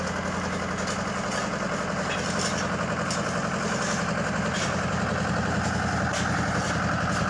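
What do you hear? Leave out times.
Car engine running with road noise from inside a slowly moving car.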